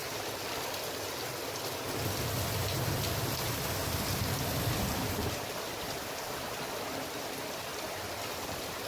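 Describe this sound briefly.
Heavy rain in a thunderstorm: a steady hiss of rain pouring onto the street and parked cars.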